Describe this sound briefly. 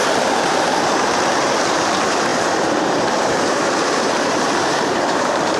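Skateboard wheels rolling over asphalt, a steady, unbroken rolling noise heard from on the moving board.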